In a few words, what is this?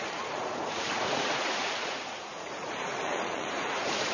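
ocean waves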